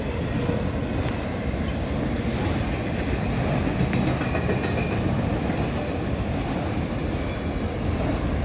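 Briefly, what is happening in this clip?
Freight train of autorack cars rolling steadily past a grade crossing: continuous wheel-on-rail noise from the passing cars.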